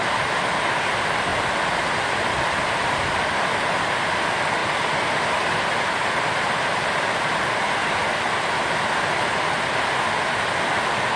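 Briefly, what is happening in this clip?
Steady rushing noise, even and unbroken.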